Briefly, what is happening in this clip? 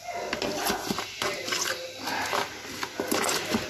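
Metal spoon scraping soft butter out of a plastic tub and knocking it off into a glass bowl: scattered light scrapes and clicks.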